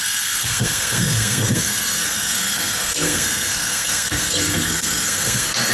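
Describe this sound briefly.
Zucchini slices sizzling quietly on a hot grill pan, with a few sharp clicks of a metal fork against the pan as the slices are arranged.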